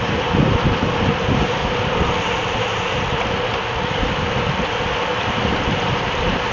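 Steady wind and road rush on a bike-mounted camera's microphone, riding in a moving pack of racing road bicycles, with gusty low buffeting throughout.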